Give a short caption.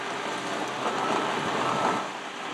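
Takeuchi TB285 excavator's diesel engine running as it tracks over gravel, with its travel alarm beeping over and over.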